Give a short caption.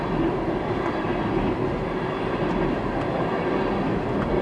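Freight train of tank cars rolling past at about 35 mph: a steady rumble and rattle of steel wheels on the rails.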